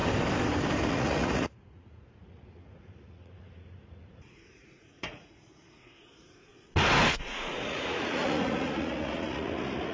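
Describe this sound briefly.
Cut-together sounds of military hardware. Loud rushing engine-and-wind noise gives way to a quieter stretch with a single sharp crack.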